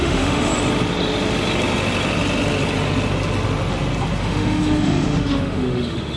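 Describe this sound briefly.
Kramer wheel loader's diesel engine running close by, its pitch rising and falling a few times as the machine works and moves.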